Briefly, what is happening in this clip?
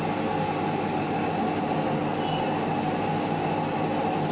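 Steady mechanical hum with a few constant tones running underneath, unchanging throughout.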